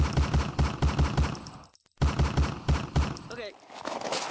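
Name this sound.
gunfire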